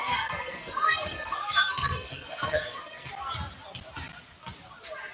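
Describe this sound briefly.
Basketballs bouncing on a hardwood gym floor, repeated short thumps at an uneven pace, under children's and adults' chatter echoing in a large gym.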